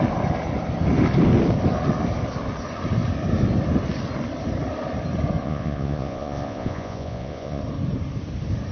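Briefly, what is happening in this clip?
Bell 206B-3 JetRanger III crop-spraying helicopter flying a low pass: turbine whine and rotor blade chop.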